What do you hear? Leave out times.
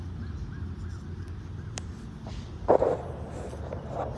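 Low rumbling handling noise from a phone's microphone rubbing against a shirt while the wearer walks.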